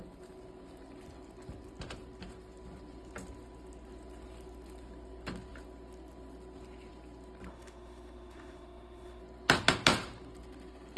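Silicone spatula stirring cooked apple pieces in a nonstick frying pan: faint scattered soft taps over a steady low hum, then a quick cluster of louder knocks near the end.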